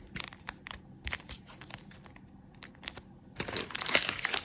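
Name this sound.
card pack wrapper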